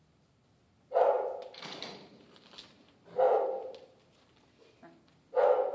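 A large dog barking three times, about two seconds apart, each bark loud and deep. A shorter, higher, noisier sound follows right after the first bark.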